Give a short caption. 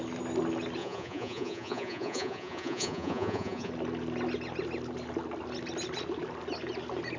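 Small pond waterfall pouring and trickling steadily.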